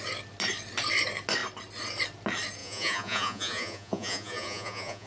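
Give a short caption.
Metal spoon stirring and folding flour into a whisked egg-and-sugar batter, scraping the bowl and knocking against it with several sharp clicks.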